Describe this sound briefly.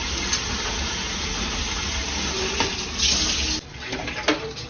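Water from a pull-down kitchen faucet running steadily into a metal pot of liquid.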